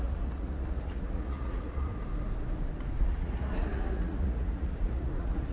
Centre Pompidou, Paris - Centre Pompidou, Paris. Escalator
Descending 6 floors of the outside escalator of the Centre Pompidou, Paris.